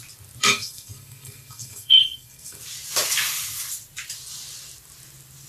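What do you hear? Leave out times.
Wooden chopsticks clicking and scraping against a glass bowl of pho noodles.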